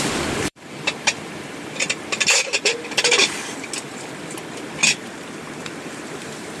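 Louder outdoor sound cuts off abruptly under a second in. Then come a few sharp clinks and knocks of hard objects being handled, clustered between about two and three and a half seconds in with the loudest near two and a half seconds, and one more near five seconds, over a faint steady hiss.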